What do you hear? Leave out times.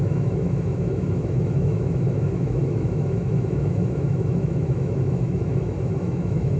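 Propane burner of a home foundry furnace running with a steady low rumble, a few faint clicks over it.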